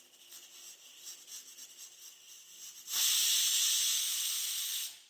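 Pressure cooker whistling: steam escapes from the weight valve with an uneven, sputtering hiss, then bursts into a loud steady whistle for about two seconds before fading. This is the cooker venting at full pressure, the whistle that is counted to time the cooking.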